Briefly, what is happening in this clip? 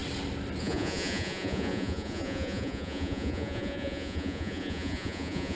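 A pack of Traxxas Slash electric RC short-course trucks racing on a dirt track, with the steady whine of their motors and tyres running over the dirt.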